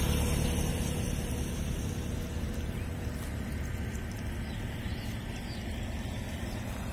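A car driving along a road, heard from inside the cabin: a steady low rumble of engine and tyre noise that eases a little in the first second, then holds even.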